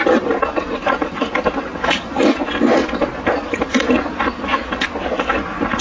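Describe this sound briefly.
A person eating boiled dumplings in sour, spicy soup close to a clip-on microphone: wet chewing and mouth smacks, with sips of broth slurped from a spoon, in many short irregular clicks.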